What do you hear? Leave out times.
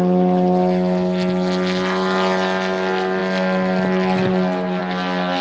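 A radio-controlled aerobatic model airplane's engine and propeller open up.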